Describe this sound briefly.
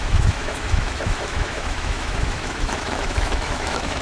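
Steady rain falling, an even hiss scattered with many small drop ticks, over a low, uneven rumble of wind buffeting the microphone.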